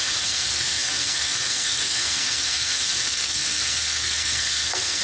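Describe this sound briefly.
Diced chicken sizzling steadily as it browns in a non-stick frying pan over medium-low heat, with a few faint pops of spitting fat.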